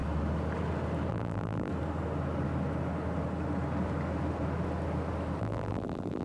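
Inland tanker barge's diesel engine running steadily as the vessel passes close, a low hum under a broad rumble.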